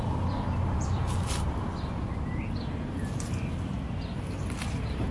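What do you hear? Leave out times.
Outdoor ambience: a steady low rumble, scattered light clicks and a few faint, short bird chirps.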